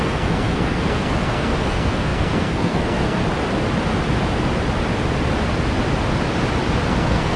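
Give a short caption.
Kern River flowing, a steady, even rush of moving water with no breaks.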